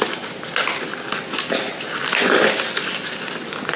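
Paper being folded and pressed down by hand: scattered light clicks and taps, with a short rustle a little past halfway.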